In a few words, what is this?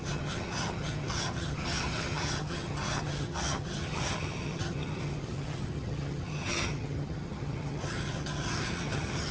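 marker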